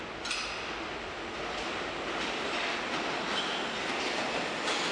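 R46 subway train approaching through the tunnel into an underground station, its rumble growing steadily louder, with its wheels clacking over the rail joints.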